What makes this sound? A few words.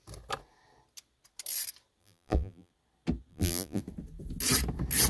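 ratchet screwdriver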